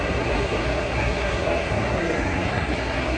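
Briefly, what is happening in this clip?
TOS horizontal milling machine running with its table under power feed at a raised, middle feed rate: a steady mechanical running noise with a faint held tone.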